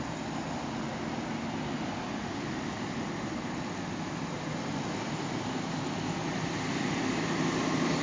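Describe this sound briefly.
Procession of road vehicles driving past: a police car.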